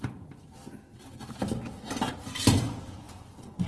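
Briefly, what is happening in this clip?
Spade wire connectors being pushed onto the terminals of a dryer's thermal fuse and heater element, with scattered light clicks and rubbing against the sheet-metal heater housing.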